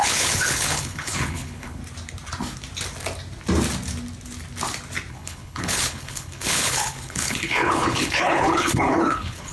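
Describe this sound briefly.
Maltese puppies giving short high yips and whimpers, with loud rustling of a nylon play tunnel in several stretches as they push through it.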